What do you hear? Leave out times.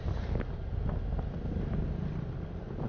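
Wind buffeting the microphone over a motor scooter's engine running at a steady cruise of about 50 km/h.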